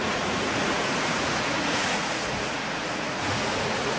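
Small Lake Superior waves breaking and washing up a sand beach: a steady rush of surf that swells briefly about halfway through.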